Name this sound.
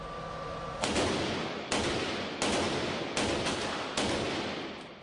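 rifle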